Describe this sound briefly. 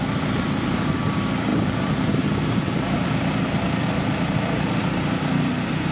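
Norwood Frontier OS-27 manual bandsaw mill running under load, its engine holding a steady drone while the band blade saws lengthwise through a log.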